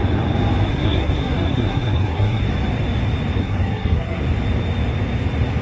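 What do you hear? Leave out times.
City street traffic.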